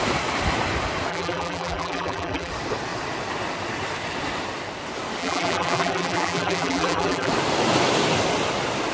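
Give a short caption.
Sea waves breaking and washing around rocks along a rocky shore.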